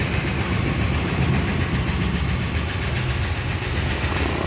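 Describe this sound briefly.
Steady low rumble of a running engine, unchanging.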